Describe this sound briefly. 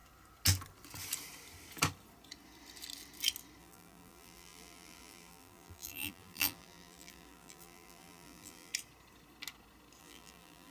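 Small diecast metal parts and tools clicking and clinking as a toy car's body and baseplate are handled and set down: about a dozen sharp, irregular clicks.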